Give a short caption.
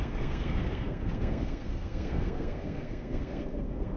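Wind buffeting the microphone of a camera held out in the open air during a tandem paraglider flight. It is a steady, loud rush that swells and eases, with a faint high whistle coming and going.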